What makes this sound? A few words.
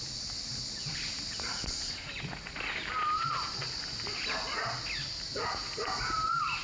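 insects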